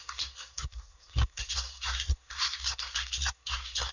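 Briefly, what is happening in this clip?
Soaked sponge squeezed and pressed by hand in shallow soapy water in a sink: irregular wet squishes, splashes and drips.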